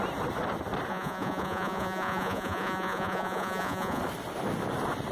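Steady rushing noise of Niagara Falls and the churning water below it, mixed with wind buffeting the microphone.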